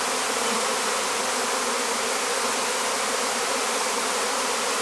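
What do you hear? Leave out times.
Honeybees from a defensive colony buzzing in a steady hum over an open Flow hive.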